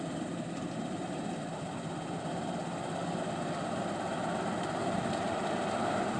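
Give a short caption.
Diesel engine of a vintage semi tractor running as the truck drives slowly across pavement, growing steadily louder as it comes closer.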